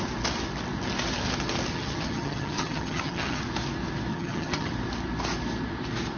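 Soft rustling and crinkling of a thin tissue sewing-pattern sheet being folded and handled.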